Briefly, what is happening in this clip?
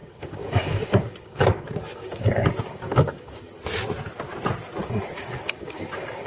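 Plastic interior trim panel of a 2003 Corvette Z06 being worked loose by hand.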